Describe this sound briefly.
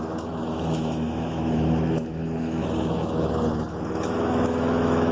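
Single-cylinder Briggs & Stratton 675EX engine of a Husqvarna LC 153S walk-behind lawn mower running at a steady speed while the mower is pushed over the grass, its loudness rising and dipping a few times.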